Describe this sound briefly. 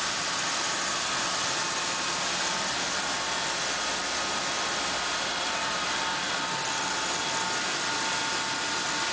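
Grain truck's engine running steadily to drive the hydraulic dump hoist as the box tips, with rye grain pouring from the tailgate chutes onto the pit grate. A continuous rushing noise carries a few steady whining tones.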